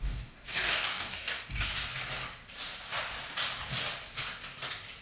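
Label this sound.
handling noise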